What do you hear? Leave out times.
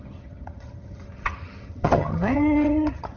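Plastic K-cup pods clicking and rattling against a wire pod carousel as it is handled and turned.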